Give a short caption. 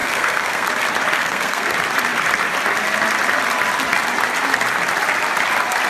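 Audience applauding: dense, even clapping that holds steady without a break.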